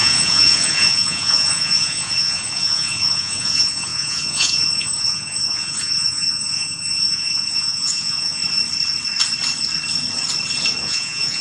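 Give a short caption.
Insects buzzing steadily in a high-pitched, even drone.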